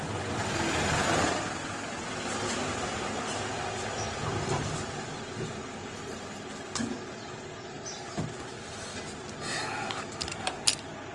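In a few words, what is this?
background rumble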